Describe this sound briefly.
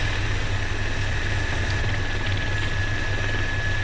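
Helicopter rotor and turbine running steadily, heard from aboard at the open cabin door.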